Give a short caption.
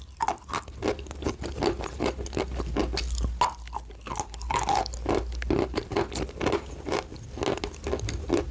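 Dry chalk being bitten and chewed: a dense run of sharp, crisp crunches as pieces are bitten off and ground between the teeth.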